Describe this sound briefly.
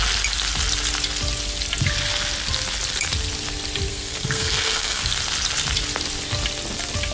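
Peeled boiled eggs sizzling in hot oil in a small iron kadai.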